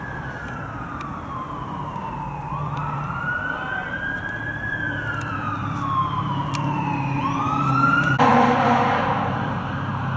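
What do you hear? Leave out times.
Emergency vehicle siren wailing in slow rises and falls, growing louder as it approaches.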